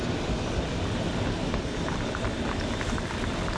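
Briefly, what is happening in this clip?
Vintage trams rolling along street rails: a steady running rumble with a low hum, and light clicks of the wheels over the track in the later part.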